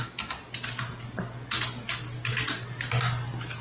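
Typing on a computer keyboard: an irregular run of about a dozen key clicks over a steady low hum.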